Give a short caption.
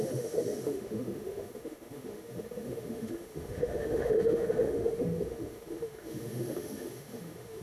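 A scuba diver breathing through a regulator underwater.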